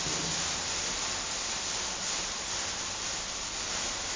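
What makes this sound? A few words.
noise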